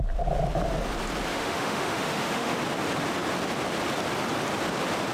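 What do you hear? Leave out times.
Water heard through a camera held in a mountain lake and creek.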